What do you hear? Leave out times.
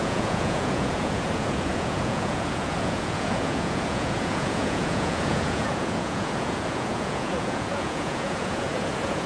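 Steady, even roar of breaking ocean surf.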